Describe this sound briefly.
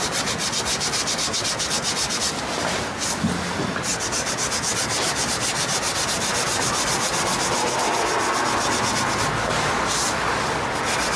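Hand wet-sanding of old painted sheet-metal body panels: a small piece of abrasive paper rubbed back and forth over the paint in rapid short strokes, a continuous scratchy rasp.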